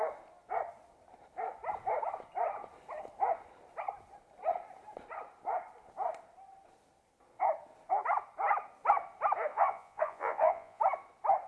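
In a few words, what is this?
dog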